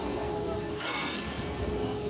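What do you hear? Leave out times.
Steady machine hum of a running PVC profile extrusion line.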